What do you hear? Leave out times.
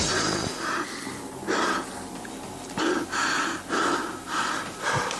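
Hardcore techno DJ mix in a beatless break.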